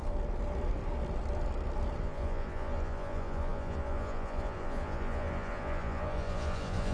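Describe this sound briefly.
Steady wind rumble on the microphone of a bicycle-mounted camera while riding.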